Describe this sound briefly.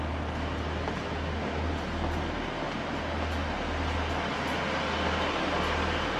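Low, steady rumble of a vehicle engine running, with a haze of traffic noise and a few faint clicks.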